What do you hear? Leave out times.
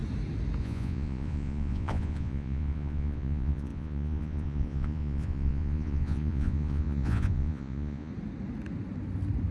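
Steady low rumble of distant engines.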